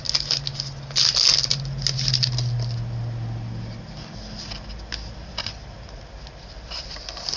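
Foil trading-card pack wrapper crinkling and tearing as it is opened, loudest in the first two seconds. It is followed by sparse soft clicks and rustles as the cards are handled.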